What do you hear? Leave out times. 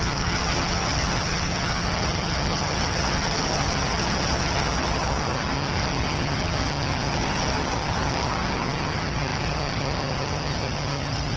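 Road traffic moving on a rain-soaked road: steady tyre hiss from cars and buses on wet tarmac.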